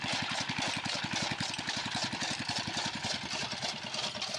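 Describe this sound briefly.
Old Petter diesel engine running steadily with an even chugging beat as it drives a chaff cutter, whose flywheel and blades chop green fodder.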